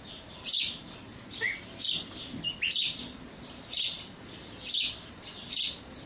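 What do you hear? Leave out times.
Duckling peeping.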